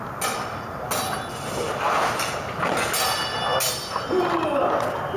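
Steel practice longswords clashing in a sparring exchange: several sharp blade-on-blade strikes, one ringing briefly about three seconds in.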